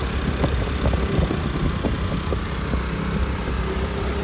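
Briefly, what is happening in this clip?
Hero Maestro scooter's single-cylinder engine running and revving in bursts while the scooter is stuck in deep mud, trying to drive out.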